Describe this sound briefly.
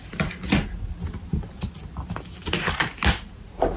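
Amethyst Love oracle cards being shuffled and handled: irregular light clicks and flicks.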